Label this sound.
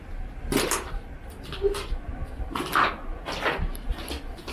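footsteps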